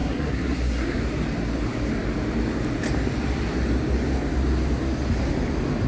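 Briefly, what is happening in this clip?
City street traffic: cars driving past with a low rumble that swells a few times as vehicles go by.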